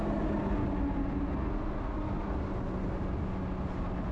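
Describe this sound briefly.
Kawasaki jet ski engine running at speed, holding a steady note.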